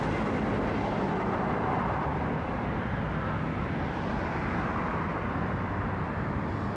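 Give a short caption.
City street traffic noise: a steady wash of passing cars, with engine tones rising and falling.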